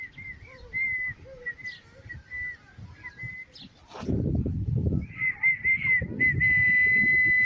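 Indian ringneck parakeet whistling: a run of short, chirpy whistle notes, then a long steady whistle held for about two and a half seconds near the end. A sharp knock about three and a half seconds in is followed by low rumbling noise.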